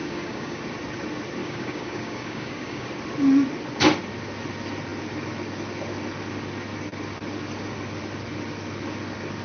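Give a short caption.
Steady hum of a running kitchen appliance.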